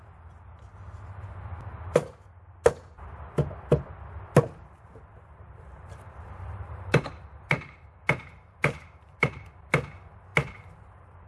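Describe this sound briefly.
Small camping hatchet splitting short sticks of softwood.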